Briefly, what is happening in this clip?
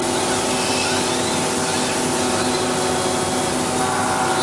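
Robotic CNC machining cell running: a Yaskawa Motoman robot arm's servo drives whining in several steady tones that shift as the arm moves, over a steady hiss.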